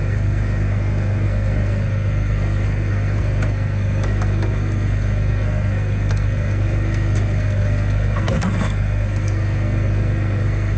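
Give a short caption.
Heavy wrecker tow truck's diesel engine idling steadily.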